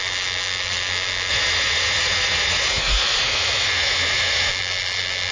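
Tattoo machine buzzing steadily, with a short low thud about three seconds in.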